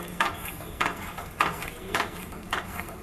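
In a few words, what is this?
stirring spatula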